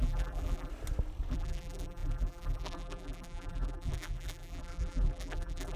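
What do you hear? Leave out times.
KTM Lycan 274 mountain bike rolling fast over a dirt singletrack: a steady low rumble from the ride, with frequent sharp clicks and rattles from the bike jolting over bumps.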